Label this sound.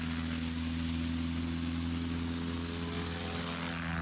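light aircraft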